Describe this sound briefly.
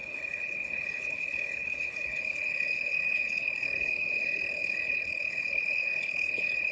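Crickets trilling faintly and steadily in a continuous high-pitched chirr.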